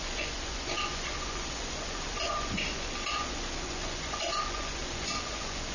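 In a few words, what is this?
paraffin lamp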